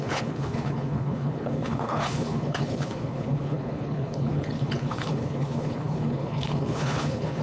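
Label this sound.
food handling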